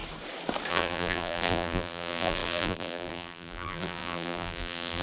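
Rustling and brushing through vegetation with scattered, irregular clicks and knocks as a bicycle is moved along an overgrown forest trail.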